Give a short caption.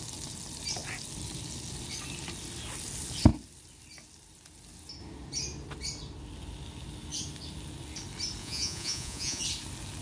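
Butter sizzling and spitting in a frying pan with chicken breasts frying in it, full of small crackles.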